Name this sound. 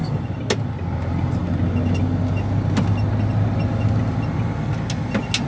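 truck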